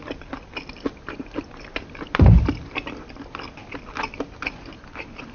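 Close-miked chewing of crispy roasted pork belly (liempo): a run of many small clicks and crunches, with one low thump about two and a half seconds in.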